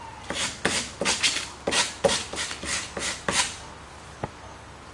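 Sandpaper rubbed by hand over the end of a wooden spoon: a quick run of about a dozen short scratchy strokes, roughly three a second, that stops a little before 4 seconds in. A single small tick follows shortly after.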